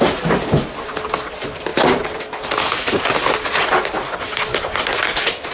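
Frosted plastic zip-lock bag rustling and crinkling as it is handled on a paper-covered table, with a sharper knock about two seconds in as it is set down.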